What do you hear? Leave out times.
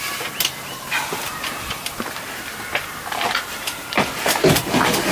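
A rotocast plastic folding table knocking and scraping against a storage compartment as it is worked into place.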